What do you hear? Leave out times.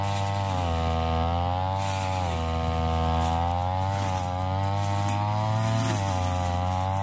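Backpack brush cutter's small engine running under load while cutting tall grass.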